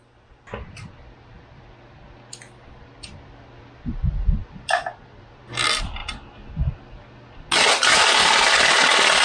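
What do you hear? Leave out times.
Hand tools on a dirt bike's frame and engine bolts: scattered clanks.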